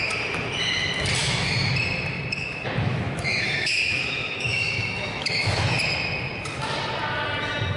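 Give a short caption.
Badminton rally: rackets striking the shuttlecock with sharp cracks, court shoes squeaking on the wooden floor and feet thudding, echoing in a large hall.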